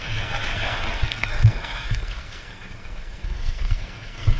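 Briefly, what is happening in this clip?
Skis scraping and hissing over snow, swelling with each turn, while wind buffets the camera microphone with a steady low rumble and scattered thumps.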